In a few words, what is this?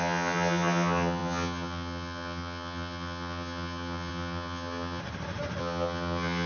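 ATV engine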